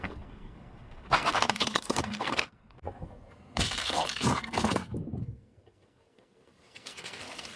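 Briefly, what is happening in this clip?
Car tyre rolling slowly over objects on asphalt and crushing them, in a string of short separate takes: each brings a burst of crackling and crunching, from things such as water-bead-filled balloons and peanuts in the shell.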